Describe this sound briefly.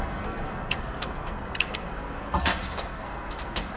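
Metal pry tools clicking and scraping against the 2-4 clutch piston inside an aluminium 62TE transmission case as the piston is pried loose.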